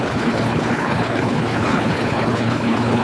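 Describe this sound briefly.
Steady running noise of a Tobu 50090-series electric commuter train heard from inside the car: an even rumble of the wheels on the rails with a low hum.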